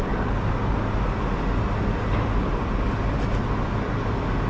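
Steady low rumble of road traffic and engines, with a constant hum underneath.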